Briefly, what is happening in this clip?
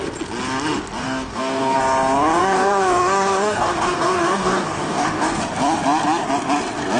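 Small two-stroke engine of a radio-controlled monster truck running at speed, its pitch rising and falling over and over as the throttle is worked.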